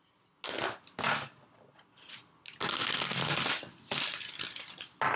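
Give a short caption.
A deck of oracle cards being shuffled by hand, in bursts of papery rustling and flicking.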